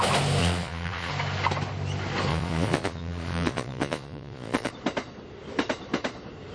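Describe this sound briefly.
Series 87 Twilight Express Mizukaze diesel train passing close by, with a low steady hum from its diesel engines and a rapid run of wheel clacks over the rail joints.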